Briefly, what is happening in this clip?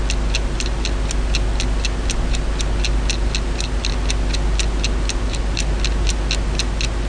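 Uncased Ingersoll pocket watch movement ticking.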